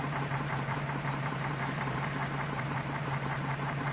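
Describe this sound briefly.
A large vehicle's engine idling steadily with an even low hum and rapid regular pulsing.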